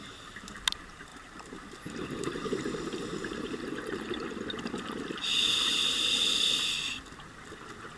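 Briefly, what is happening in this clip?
Scuba diver breathing through a demand regulator underwater, in a slow cycle.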